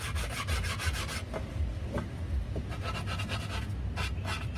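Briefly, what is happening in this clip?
Nail file rubbed quickly back and forth along the edge of a wooden board, sanding down small rough spots.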